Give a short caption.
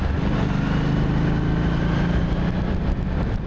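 Kymco Venox 250's V-twin engine running as the motorcycle rides through town traffic.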